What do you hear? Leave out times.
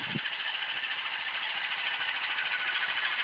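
Homemade tractor's Chinese engine idling steadily, heard faintly.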